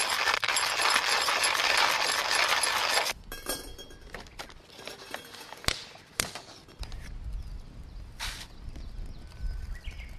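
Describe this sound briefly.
Hand-cranked stainless steel coffee grinder grinding coffee beans.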